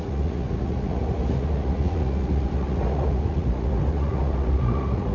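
Toronto subway Bombardier T1 train heard from inside the car: a steady low rumble of the running train, with a higher steady whine coming in near the end.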